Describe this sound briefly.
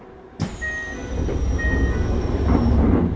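Passenger doors of a Keisei 3000 series commuter train sliding at a station stop.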